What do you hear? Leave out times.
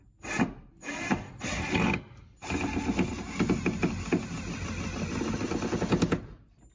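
Cordless Ryobi impact driver driving long wood screws down through a wooden mantel into a 2x4 beneath it, in several runs.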